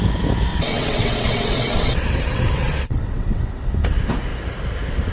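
Cylinder boring machine running, its boring bar cutting the cylinder bore of a Tata Ace engine block: a steady hissing machine noise that changes abruptly about a second in, again about two seconds in, and drops about three seconds in.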